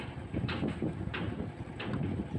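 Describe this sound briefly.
Wind buffeting a phone's microphone in an uneven low rumble, with irregular soft knocks and rustles from the phone being handled.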